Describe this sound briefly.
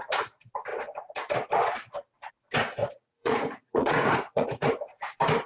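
Hand-cranked die-cut and embossing machine running cardstock in an embossing folder through its rollers.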